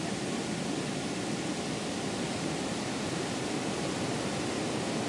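Fast-flowing mountain river rushing through a rocky gorge: a steady, even rush of water.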